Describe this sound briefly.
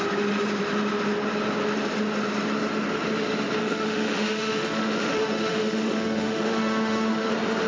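Claas Jaguar forage harvester chopping maize, with a tractor and silage wagon running alongside: a steady, unbroken machine drone with a constant whine over it.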